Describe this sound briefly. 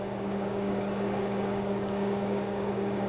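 A loud, steady machine hum, like a fan or motor running, made of a few low droning tones.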